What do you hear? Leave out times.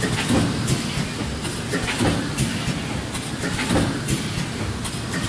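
Automatic thermoforming machine for plastic cups running at production speed.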